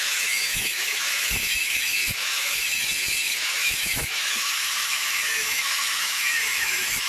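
Electric angle grinder running steadily, its disc grinding against the rusty steel of a hatchet head clamped in a vise.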